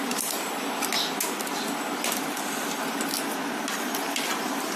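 A handful of short, sharp light clicks and taps from handling the TV chassis and multimeter probes, scattered irregularly over a steady background hiss.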